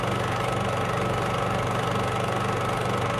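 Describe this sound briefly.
A steady, unchanging mechanical drone with a constant hiss, even in level throughout, with no blasts or gunfire in it.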